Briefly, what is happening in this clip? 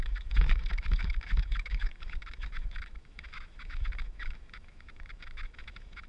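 Mountain bike riding along a dirt trail: a steady crunch and rattle of tyres and bike with fast, irregular clicking, over a heavy rumble of wind on the microphone, with a few harder jolts along the way.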